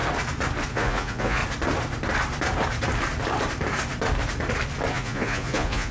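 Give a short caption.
Moccasined feet tapping and hopping on a foam floor mat in a side-tap dance step: irregular soft thuds and scuffs, with the leather fringe swishing.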